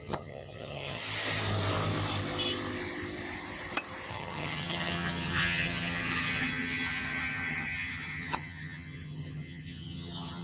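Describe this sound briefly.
Motor vehicle engines running close by, a steady low hum that swells and fades several times as traffic passes. A few sharp knocks, a cleaver striking a wooden chopping block, stand out now and then.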